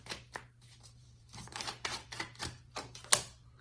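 Tarot cards being shuffled and handled: a run of quick, dry card clicks in two bursts, the sharpest just before the end, over a steady low hum.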